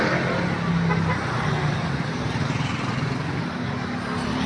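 Street traffic: vehicles running past on a busy road, a steady low engine hum over road noise.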